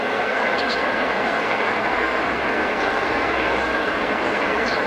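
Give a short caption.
Passenger train coaches rolling steadily across a railway viaduct: a continuous rolling rumble from the wheels, with a faint high-pitched whine above it. A few short high chirps are scattered through it.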